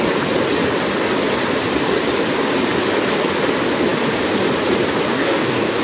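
Rapids of a small rocky stream rushing steadily over boulders, a continuous even rush of white water.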